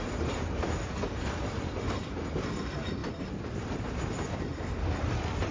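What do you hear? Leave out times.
Passenger train rolling along the track, heard from aboard: steady wheel and rail noise with scattered clicks from the rail joints.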